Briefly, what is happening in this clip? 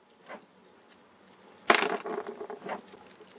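Small clicks and taps from the broken pieces of a capacitor being handled.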